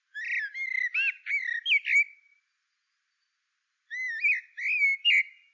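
A songbird singing two short phrases of quick, slurred whistled notes, each about two seconds long, with a pause of about a second and a half between them.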